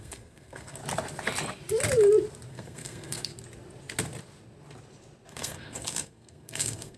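Small hard objects on a shelf being handled: scattered clicks, taps and light rattles of plastic boxes and stationery, with a sharp click a little under four seconds in. A brief sound with a sliding pitch stands out as the loudest moment about one and a half seconds in.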